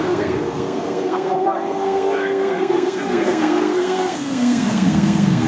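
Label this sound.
race car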